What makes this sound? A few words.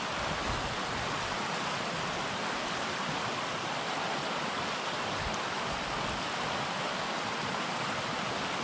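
stream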